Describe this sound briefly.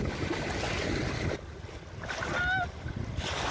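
Wind buffeting the microphone over choppy lake water lapping in the shallows.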